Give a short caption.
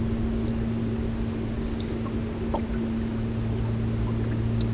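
Water lapping and splashing against the hull of a small boat under way, with scattered small ticks of splashing droplets, over a steady low hum.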